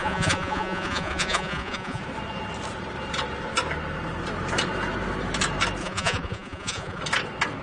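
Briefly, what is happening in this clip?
Scattered sharp metal clicks and taps from hand work on the reaper's belt-drive bracket, over a steady low engine hum.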